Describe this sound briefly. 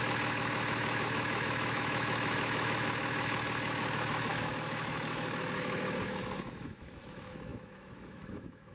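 Cummins ISC 350 hp inline-six diesel idling steadily, heard up close at the open hood.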